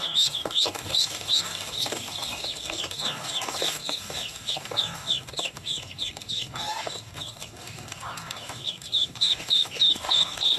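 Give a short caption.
Ducklings peeping.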